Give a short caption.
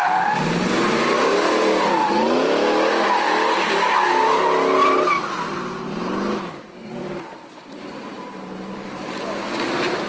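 Chevrolet Monte Carlo SS V8 revving hard through donuts, its pitch rising and falling over and over as the rear tires spin.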